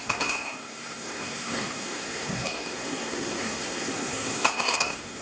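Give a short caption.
Sparkling-wine disgorging and corking line running with a steady machine hiss.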